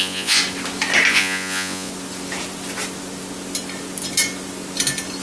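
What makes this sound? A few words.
kitchen utensils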